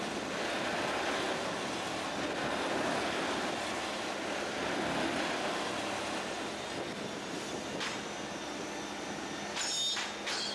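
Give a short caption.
Multiple tie tamper track machine at work.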